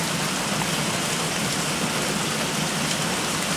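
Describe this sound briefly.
Heavy rain pouring down steadily on forest trees, a constant even hiss that neither builds nor fades.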